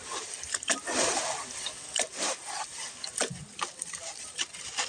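A wet sand block being squeezed and crumbled by hands in a plastic basin of muddy water: wet sloshing and squelching, with a few sharp cracking knocks, most near one, two and three and a half seconds in.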